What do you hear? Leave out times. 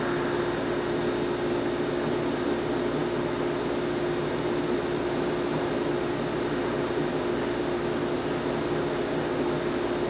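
A steady hum with one constant mid-pitched tone, under an even faint hiss.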